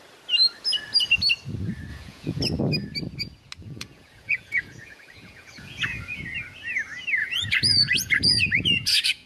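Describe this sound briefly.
White-rumped shama singing.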